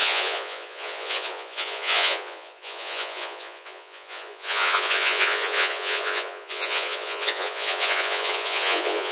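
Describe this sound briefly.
Aluminium foil crinkling and crackling as it is folded and pressed by hand around a metal leche flan mold (llanera), faint and irregular.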